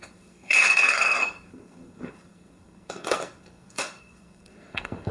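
Camera gear being handled as a lens is fitted to a camera body. About half a second in there is a sharp clink that rings for most of a second, followed by several lighter clicks and knocks.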